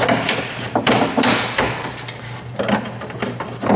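Irregular light clicks and taps of quarter-turn Dzus fasteners being fitted into a fiberglass race fairing, about a dozen in all, the loudest near the end.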